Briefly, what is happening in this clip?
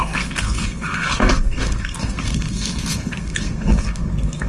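Close-miked eating sounds: a man chewing and smacking mouthfuls of rice and chicken, with many sharp clicks and crunches.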